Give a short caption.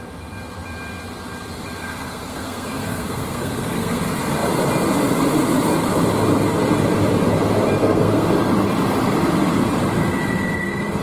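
Diesel railcar passing close by.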